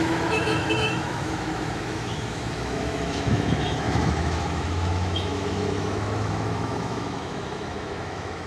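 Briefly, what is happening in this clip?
Hill-road traffic.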